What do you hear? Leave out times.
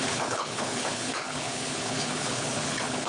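Squid and basil stir-frying in a hot wok: a loud, continuous sizzle, with the metal spatula scraping and clacking against the wok at irregular moments over a steady low hum.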